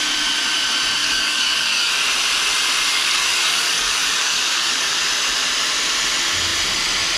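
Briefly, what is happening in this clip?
Ryobi drill running at low speed, spinning a foam polishing ball against a plastic headlight lens: a steady motor whine and hiss.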